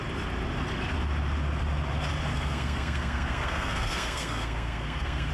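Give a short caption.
Steady road traffic passing on a city street.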